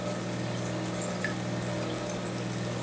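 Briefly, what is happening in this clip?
Aquarium pump humming steadily, with water bubbling and trickling in the tank.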